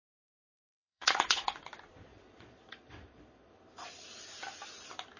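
Aerosol spray adhesive being sprayed onto the back of a paper print: a steady hiss of about a second near the end. It follows a run of loud clicks and knocks a little after the start.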